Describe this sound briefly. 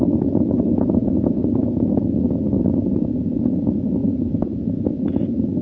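Soyuz-2.1a rocket's first-stage and strap-on booster engines (RD-107A/RD-108A, kerosene and liquid oxygen) heard from the ground during ascent: a steady low rumble with scattered crackling pops.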